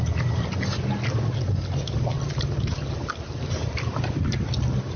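Close sounds of people eating with their hands: scattered short clicks and smacks of chewing and lips. A steady low rumble runs underneath.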